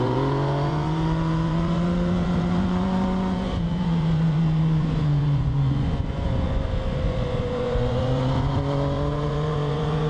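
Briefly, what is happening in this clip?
Yamaha MT-09's three-cylinder engine through an Akrapovic exhaust, heard on board while riding, with wind rush.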